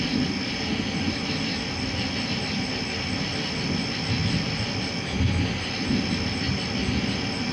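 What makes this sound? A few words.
insects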